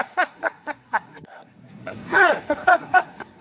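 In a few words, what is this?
laughter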